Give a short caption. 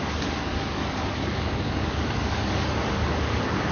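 Norfolk Southern freight trains passing: a double-stack intermodal train rolling by with steady wheel-and-rail noise.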